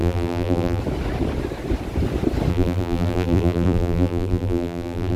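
Strong gusty wind buffeting the microphone with an uneven low rumble, over the wash of surf breaking on the beach.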